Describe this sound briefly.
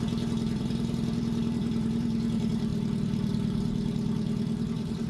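Straight-piped Mazda Miata four-cylinder, running without a catalytic converter or muffler, idling steadily and loud.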